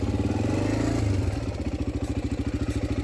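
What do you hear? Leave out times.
Honda XR250 four-stroke single-cylinder dirt bike engine under way.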